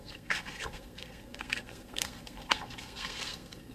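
Pages of a hardcover picture book being handled and turned: faint paper rustles and a few light clicks, the sharpest a little under three seconds in.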